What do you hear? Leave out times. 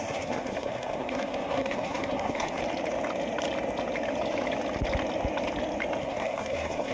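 Chips deep-frying in hot oil in a steel pot on a gas canister stove.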